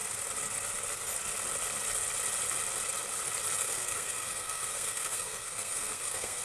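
Tomato masala sizzling and bubbling steadily in a pot on the stove, fried until the oil has separated and risen to the top.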